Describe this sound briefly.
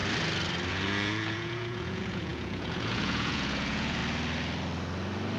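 Car engines revving hard as cars speed away, their pitch rising and falling through acceleration and gear changes.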